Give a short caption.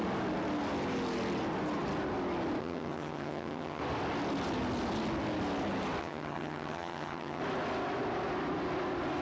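Engines of several racing pickup trucks running hard together around an asphalt oval, loud throughout. Their pitch keeps sliding down and climbing back up as the trucks sweep past and go through the turns.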